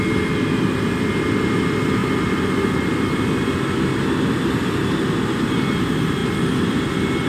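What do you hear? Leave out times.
Claas Lexion combine harvester running while cutting and threshing wheat.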